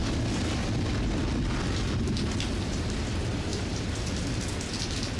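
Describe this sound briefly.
Thunderstorm.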